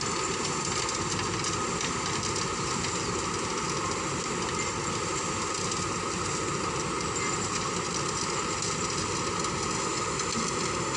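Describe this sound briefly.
Kobelco hydraulic excavator running steadily alongside a sand-screening machine, a constant mechanical drone with a rattling edge.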